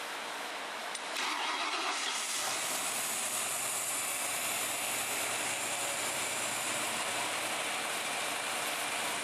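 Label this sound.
car engine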